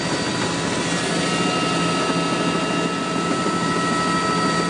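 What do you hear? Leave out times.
Helicopter in steady cruise flight, heard from inside the cabin: a constant low drone with several steady whining tones above it.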